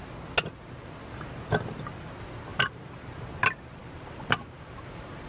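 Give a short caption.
Short pieces of log being laid one by one onto a pile, knocking against each other.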